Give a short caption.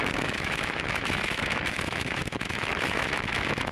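Steady wind rush buffeting the microphone, with the road and engine noise of a motorcycle riding along at speed underneath.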